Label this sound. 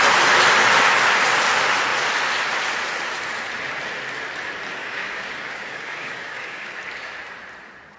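audience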